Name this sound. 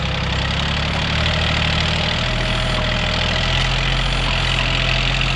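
tractor engine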